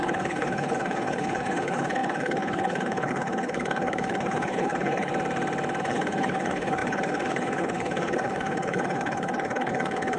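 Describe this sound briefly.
Super 8 film projector running: a steady mechanical whir with a constant high tone held throughout.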